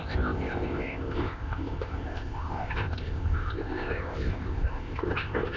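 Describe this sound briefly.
Voices of people out on the frozen lake, talking and calling at a distance, with sharp clicks and scrapes from footsteps on the ice and a steady low rumble underneath.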